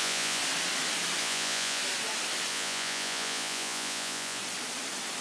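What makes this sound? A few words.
rain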